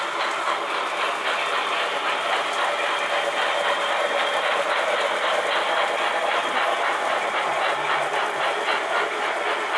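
Model trains running on a layout: steady rolling rumble of metal wheels on the track with a fast, even clicking over the rail joints.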